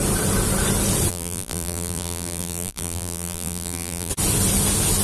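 Breaded chicken donuts frying in a pan of hot oil: a steady sizzle, broken by brief silent gaps about every second and a half.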